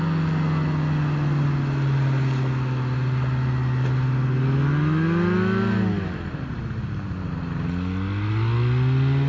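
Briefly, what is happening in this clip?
The snowmobile engine and propeller of a homebuilt ultralight seaplane running hard for takeoff.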